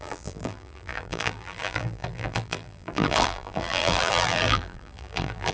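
Cardstock rustles as it is shifted into place on a score-and-cut board. About three seconds in, the board's hinged trimmer rail shuts with one sharp click, and its blade is drawn along, slicing through the cardstock with a hiss lasting about a second. Another short rasp follows near the end.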